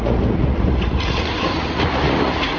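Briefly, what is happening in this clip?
Liebherr high-reach demolition excavator working a hydraulic crusher into a brick building: a steady diesel engine drone under a continuous clatter and crunch of breaking masonry and falling rubble.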